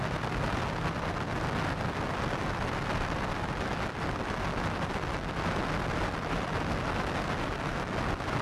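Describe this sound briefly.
Heavy rain falling steadily, an even, dense hiss with no let-up.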